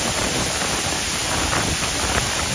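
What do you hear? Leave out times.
Burney Falls waterfall rushing as many streams plunge into the pool below: a loud, dense, unbroken water noise with a low rumble that swells and eases.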